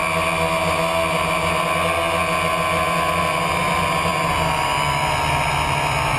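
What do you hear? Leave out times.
Tricopter's electric motors and propellers whining, picked up by the onboard camera. The whine slowly drops in pitch as the craft descends, with a rumble of rushing air underneath.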